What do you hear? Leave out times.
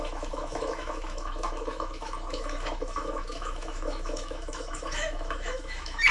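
Water poured from a bottle in a thin, steady stream into a drinking glass, trickling and gurgling.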